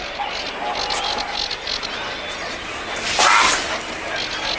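Grey heron at its nest giving one short, harsh call about three and a half seconds in, over a faint background of distant wetland bird and frog calls.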